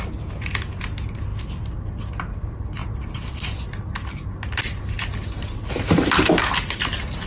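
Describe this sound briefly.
Small metal clicks and rattles as a shoulder strap's metal snap hooks are handled and clipped onto rings on a battery cable cutter, scattered through.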